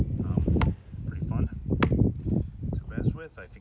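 Rigid PVC pipe and fittings clicking and knocking together as the pieces are dry-fitted by hand: two sharp clicks a little over a second apart.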